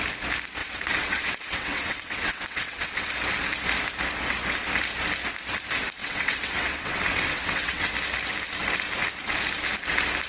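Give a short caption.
MIG welding arc on steel plate, a continuous dense crackle and sputter of spatter as a bead is run without a break, with a steady low hum underneath.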